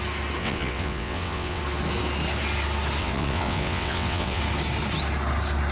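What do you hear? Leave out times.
An automated motor-rotor assembly machine, the kind that fits insulation sheaths onto rotor shafts and presses on commutators, running. Its stations give a steady low hum, with frequent sharp clicks and knocks from its cylinders and tooling.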